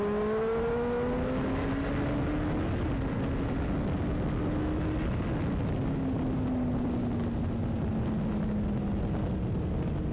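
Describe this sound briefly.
Kawasaki Z800 inline-four engine riding under load.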